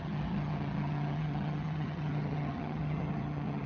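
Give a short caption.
Semi-truck's 600-horsepower diesel engine running loud while it pulls the shed-hauler trailer.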